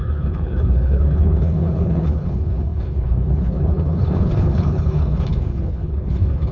Soundscapes > Urban
Soundscape from inside an express bus in Manhattan Recorded on my iPhone